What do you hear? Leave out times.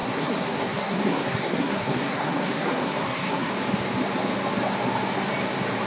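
Low, steady background hiss with a faint electrical hum and a thin high whine, broken by a few faint clicks: open-microphone noise on an online call with nobody speaking.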